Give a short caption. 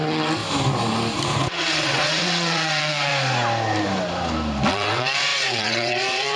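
Historic rally car engines revving hard on full throttle.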